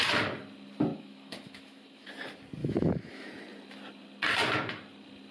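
A mini basketball hits the wooden wardrobe doors and the backboard of a mini hoop with short thuds. There is one just after the start and a second about four and a half seconds in, with lighter knocks between.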